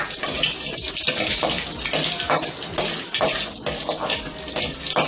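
Cumin, mustard seeds and urad dal sizzling in hot oil in an aluminium kadai, a steady hiss broken by many sharp pops and clicks, while a metal spatula stirs them around the pan.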